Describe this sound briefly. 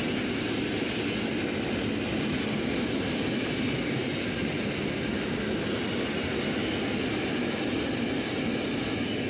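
Heavily loaded open freight wagons rolling past, with a steady rumble of steel wheels on the rails.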